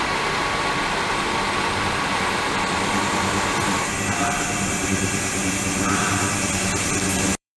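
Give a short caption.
Ultrasonic tank running with water circulating through it: a steady rushing noise with faint steady tones.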